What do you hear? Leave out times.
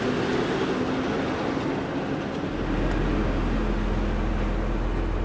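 Heavy truck engine running steadily.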